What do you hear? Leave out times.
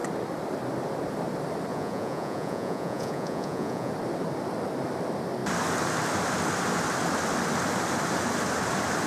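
Steady rush of water in a fast-flowing moorland beck.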